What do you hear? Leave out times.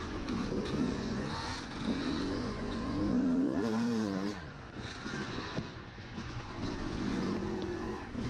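Yamaha YZ250 two-stroke dirt bike engine revving up and down repeatedly while riding a trail.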